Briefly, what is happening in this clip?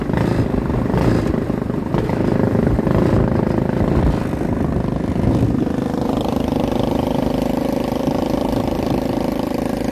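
Go-kart's small engine running as the kart cruises.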